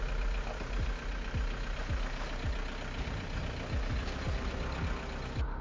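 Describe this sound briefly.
Off-road vehicle engine running at low speed as it crawls over rough, washed-out ground, with repeated low thumps throughout.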